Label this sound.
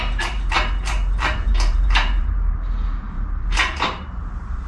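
hydraulic press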